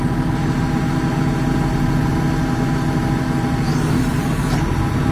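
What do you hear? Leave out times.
John Deere 6155M tractor's 155 hp Tier 4 diesel engine idling steadily.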